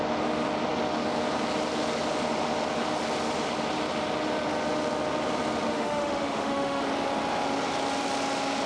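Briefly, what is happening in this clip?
Rescue hovercraft's engine and ducted propeller running with a steady drone as the craft comes closer.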